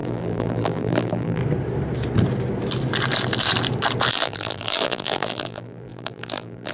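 Foil wrapper of a trading-card pack being torn open by hand, crinkling and tearing for about three seconds from about two and a half seconds in, then a few short crackles of the foil near the end as the cards come out.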